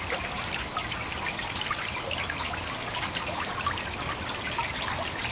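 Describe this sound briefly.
Garden fountain's water jets splashing and trickling steadily.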